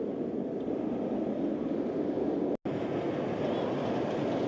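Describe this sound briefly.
Afterburn, a B&M inverted steel roller coaster: a train running along the track overhead, a steady rumbling noise that barely varies.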